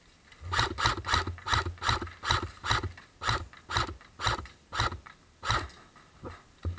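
Airsoft rifle fired in quick single shots: about fifteen sharp clicks at roughly three a second, starting about half a second in, with two fainter shots near the end.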